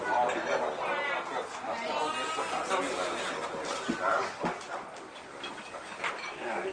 Smells like the 90's Restaurant Michaela, known for its meat jelly.
Bratislava, Slovakia, 17 August 2013